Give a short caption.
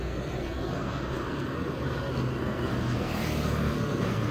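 A motor vehicle engine running steadily.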